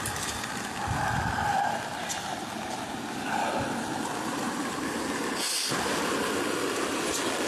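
Swollen stream in flood, its muddy water rushing steadily, with one brief loud rustle a little past the middle.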